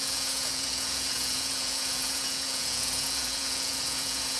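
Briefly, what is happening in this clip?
Handheld milk-frother-style wand whisk running steadily, its coil whisk spinning in a thin liquid lotion mixture in a stainless steel bowl: an even motor hum at one pitch with a high hiss.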